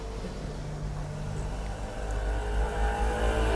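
Steady low mechanical rumble with a hum, growing louder over the second half.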